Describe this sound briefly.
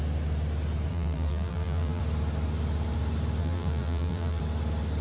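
Cessna 172's piston engine and propeller droning steadily in flight, heard inside the cabin as a loud, even low hum with rushing air noise over it.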